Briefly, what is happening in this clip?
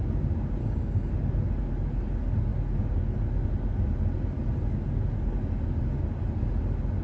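Car interior while driving, with the steady low rumble of engine and road noise.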